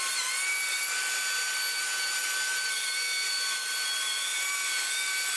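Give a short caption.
Compact trim router running steadily as it cuts a circular groove into a live-edge ash slab.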